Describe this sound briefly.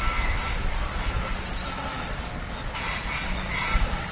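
Wind rumbling on the microphone over a rice paddy.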